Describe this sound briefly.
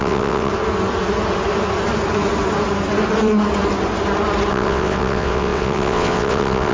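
Many honeybees buzzing together in a steady, dense hum.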